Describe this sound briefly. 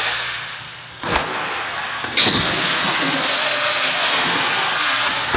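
Radio-controlled monster truck driving hard: its motor and gears whine, rising and falling with the throttle, with repeated sharp knocks as it lands jumps and hits the ramps.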